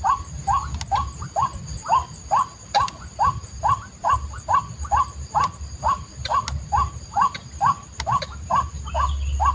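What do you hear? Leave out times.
White-breasted waterhen calling.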